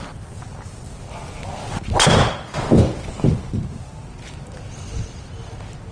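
A driver striking a Titleist RCT golf ball: one sharp, loud crack a little over two seconds in. A few softer thumps follow within the next second and a half.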